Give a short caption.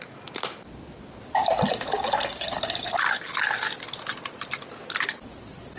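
Hot sauces squeezed and poured from bottles and a tube into a glass measuring jug: wet squelching and sputtering as the sauce comes out, with drips and sharp clicks of caps and bottles.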